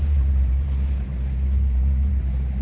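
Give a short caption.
Motorboat engine running steadily underway, a low drone, with wind buffeting the microphone and water rushing and splashing past the hull.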